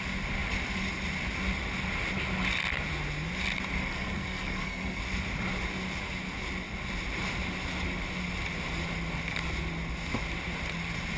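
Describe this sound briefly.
Jet ski engine running at speed with a steady tone under the rush of water and spray.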